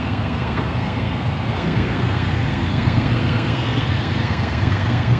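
A motorcycle passing along the road, getting a little louder around the middle of the stretch, over a steady street rumble.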